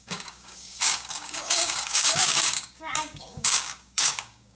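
Plastic alphabet magnet letters rattling and clattering in a plastic bowl as a toddler rummages through them by hand, in several short bursts.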